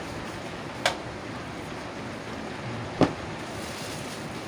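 Two short sharp clicks, about two seconds apart, over a steady hiss: small plastic-wrapped audio parts being picked up and set down in a cardboard box while unpacking.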